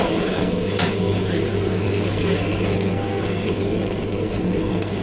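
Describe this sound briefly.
Penne pasta sizzling as it is stir-fried in a wok over a gas burner, with a metal spatula scraping it around and knocking against the wok a few times.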